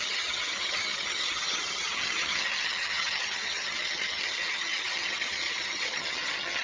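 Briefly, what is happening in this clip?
Band sawmill running steadily, its drive and blade giving a constant high whine over mechanical noise.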